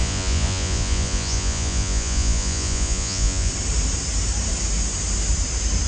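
Outdoor ambience: a steady high-pitched drone of insects over a low, uneven rumble, with two faint short rising chirps.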